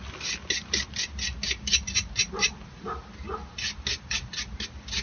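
Hand wire brush scrubbing dirt off a drum-brake part in quick back-and-forth strokes, about five a second, with a short pause near the middle.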